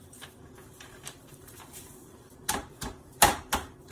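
A toddler's hands patting and slapping a folded sheet of paper flat on a tabletop to squish the paint inside: a quiet start, then a quick run of five or six sharp slaps starting a little under three seconds in.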